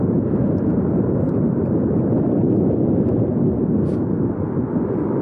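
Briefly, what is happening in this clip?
Wind buffeting the microphone: a steady, loud rush of noise with no clear beat.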